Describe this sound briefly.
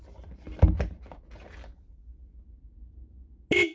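A pair of electric disc car horns, high note and low note, sounded together from a battery.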